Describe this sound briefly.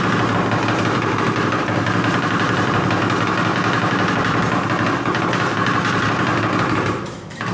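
Metal spatulas chopping rapidly on a steel ice cream cold plate, crushing potato chips into the ice cream mix: a fast, steady clatter of strikes.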